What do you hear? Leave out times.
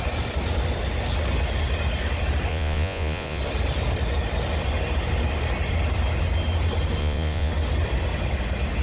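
Union Pacific manifest freight train's autorack and covered hopper cars rolling past, a steady deep rumble of wheels on rail.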